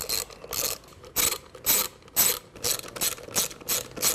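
Small hand ratchet tightening the bolts of an electric motor's encoder cover: the pawl clicks in short runs on each back-stroke, a little over two runs a second.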